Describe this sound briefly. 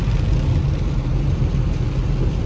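Steady low rumble of a car's engine and tyres heard from inside the cabin while driving on a rain-wet road.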